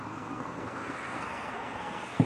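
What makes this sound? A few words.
fireworks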